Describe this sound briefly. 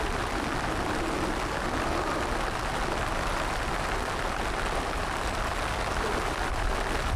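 Steady rain falling, an even patter, with a few dull low thumps and light clicks now and then.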